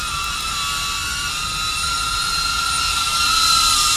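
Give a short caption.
DJI Avata FPV drone's propellers whining steadily as it hovers and turns, the pitch wavering slightly as the motors adjust.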